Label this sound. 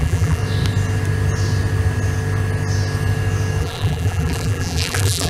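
room tone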